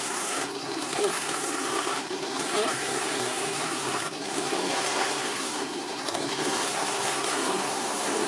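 Drill press spinning a homemade sandpaper drum that sands the edge of a curved wooden workpiece: a steady motor hum under the rasp of abrasive on wood. The rasp thins out briefly about four times as the piece is shifted against the drum.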